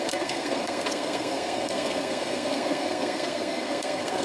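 Steady mechanical whir in the background, with a few light clicks and rustles as Ethernet patch cables are handled and plugged in.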